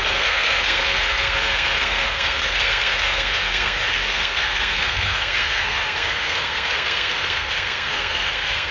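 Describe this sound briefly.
HO-scale model passenger coaches rolling along layout track: a steady fine rattle of small metal wheels on the rails.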